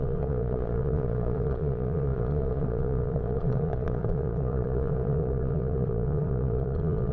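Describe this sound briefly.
Steady, loud rumble of riding noise from a bicycle ride: wind and road rumble picked up by the camera's microphone while riding.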